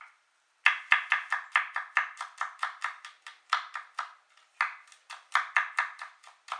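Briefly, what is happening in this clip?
Garlic being prepared on a wooden cutting board.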